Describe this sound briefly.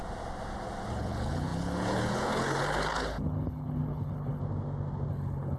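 Mercedes-AMG G 63's twin-turbo V8 running in a string of cut-together shots: a steady low drone.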